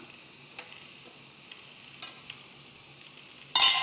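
Water boiling in a steel pot of noodles, a faint steady hiss. Near the end a glass pot lid with a steel rim is set on the pot with a loud, ringing metallic clatter.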